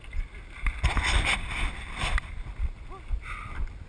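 Low, uneven rumble of wind on the microphone, with faint, indistinct voices and a few small clicks.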